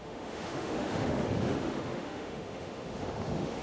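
Ocean surf: waves breaking and washing up a beach, a steady rushing that builds over the first second and swells again near the end.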